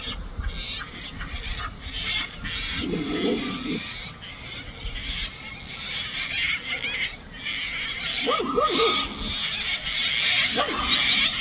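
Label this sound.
dog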